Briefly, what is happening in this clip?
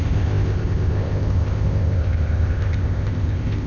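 1967 GAZ-69's four-cylinder side-valve petrol engine pulling the jeep through snow on a forest track, loud and close.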